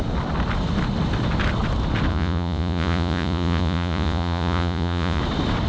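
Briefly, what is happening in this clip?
Steady wind buffeting on the microphone of a vehicle travelling along a road, with the vehicle's running noise underneath.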